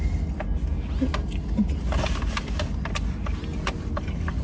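Eating sounds: chewing with scattered small clicks and smacks as a plastic fork works a takeout burrito bowl, with a brief soft rustle about two seconds in. A steady low car hum runs underneath.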